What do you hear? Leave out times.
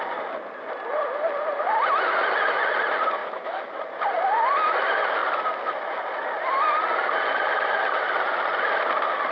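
RC truck's electric motor and gears whining, the pitch rising and falling several times with the throttle, over a steady hiss of tyres on sand and wind, heard from a camera mounted on the truck itself.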